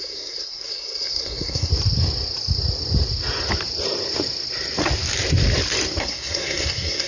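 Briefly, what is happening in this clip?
A steady, high insect drone from the rainforest runs throughout.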